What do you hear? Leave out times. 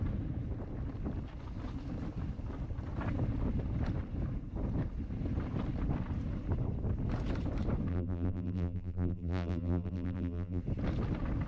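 Heavy wind rush on an action camera's microphone as a mountain bike rides fast down a dirt trail, with frequent sharp clicks and knocks from the bike rattling over the ground.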